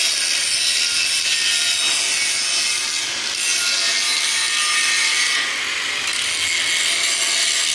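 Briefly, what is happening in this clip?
Handheld electric angle grinder grinding welded mild steel, a steady harsh grinding noise over the motor's high whine.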